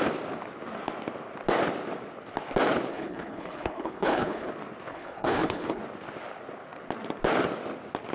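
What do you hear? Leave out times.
Weco 'Hurricane' fireworks cake firing shot after shot.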